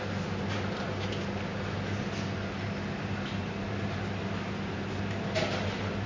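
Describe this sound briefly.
Steady low electric hum of kitchen machinery, with scattered knocks and thumps as pizza dough is handled and pressed into a floured metal pan.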